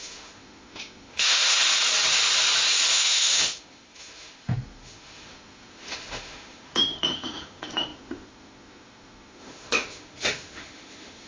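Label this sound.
gas hiss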